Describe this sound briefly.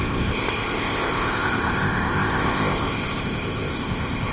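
Bear electric egg cooker with its water boiling on the stainless steel heating plate to steam the eggs: a steady boiling, steaming noise, picked up close by a microphone set against the cooker's base.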